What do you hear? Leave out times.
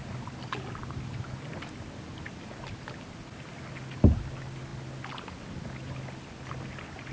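Kayak paddling: a double-bladed paddle dipping and pulling through lake water.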